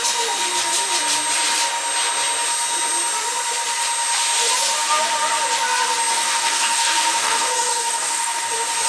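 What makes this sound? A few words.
pet dryer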